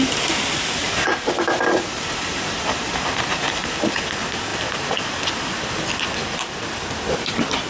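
A person drinking beer from a glass mug: a quick run of gulps and swallows a little over a second in, then scattered small clicks and taps of the glass and tableware.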